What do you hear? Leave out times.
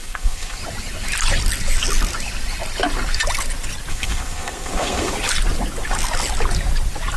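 Water slapping and splashing irregularly against the hull of a small fishing boat, over a steady low rumble.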